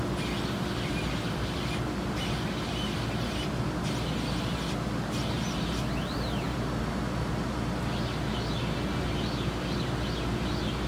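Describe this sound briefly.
Epilog Fusion M2 laser cutter running: a steady machine hum and air rush with one constant low tone, while the head's motion motors whine up and down in pitch, again and again, as the head traces circles.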